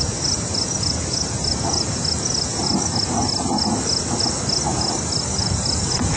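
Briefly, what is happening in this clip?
Chirping insects: a steady high-pitched trill.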